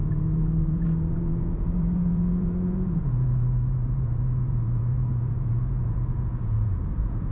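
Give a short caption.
2022 Hyundai Ioniq plug-in hybrid's 1.6-litre four-cylinder petrol engine under hard acceleration, heard from inside the cabin.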